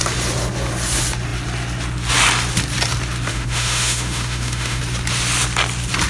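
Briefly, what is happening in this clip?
Soapy dish sponges coated in washing powder being squeezed and scrubbed wet in a stainless steel sink: repeated crackling, squishing squeezes.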